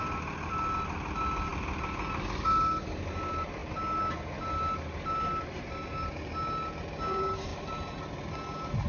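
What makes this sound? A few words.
reversing alarm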